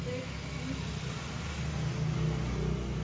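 Motor vehicle engine running, a steady low rumble with no sharp events.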